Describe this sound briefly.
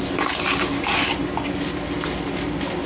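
A few faint clicks and taps as a baking powder tin and a measuring spoon are handled, over a low steady hum.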